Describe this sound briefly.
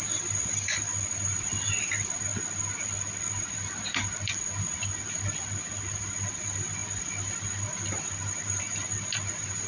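A steady high-pitched whine runs without a break.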